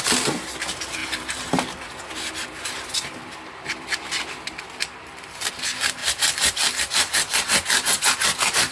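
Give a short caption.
A knife sawing back and forth through the stems and base of an artificial flower arrangement, in several runs of quick strokes with short pauses between.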